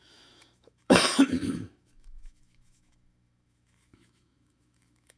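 A man coughing once, a short loud cough about a second in.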